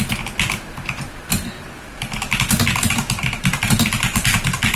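Typing on a computer keyboard: a quick run of keystrokes with a brief pause about two seconds in.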